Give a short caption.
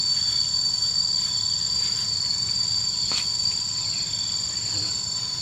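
Insects chirring steadily outdoors, a continuous high-pitched drone on two pitches.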